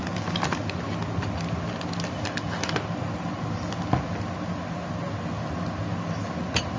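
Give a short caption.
Handling of graphics-card packaging: the anti-static bag crinkling and scattered light clicks and taps as the card is lifted from its molded pulp tray.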